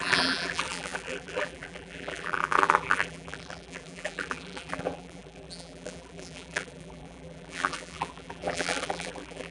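Glossy pages of a thick photobook being turned and smoothed by hand: a few soft paper swishes and rustles, with quiet gaps between them.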